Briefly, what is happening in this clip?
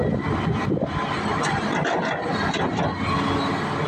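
Kobelco SK380XD excavator's diesel engine running under load as the machine dumps a bucket of soil into a dump truck.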